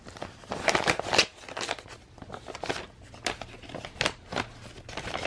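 Paper rustling and crinkling as a taped envelope is opened by hand and a folded sheet is pulled out and unfolded: a run of irregular rustles, loudest about half a second in.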